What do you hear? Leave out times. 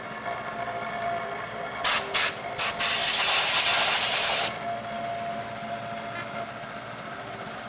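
CNC milling machine cutting metal with a small end mill, the spindle and cut making a steady whine throughout.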